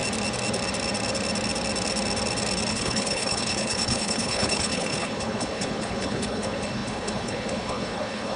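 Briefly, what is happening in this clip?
Laser engraving machine running while it etches a 1911 pistol shroud.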